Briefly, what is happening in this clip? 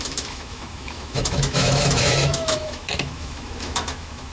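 A hand file rasping across the cutters of a full chisel saw chain, square-filing the teeth.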